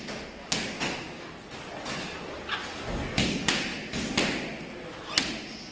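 Kicks and punches smacking into Muay Thai pads: about ten sharp impacts at uneven intervals, some coming close together in pairs.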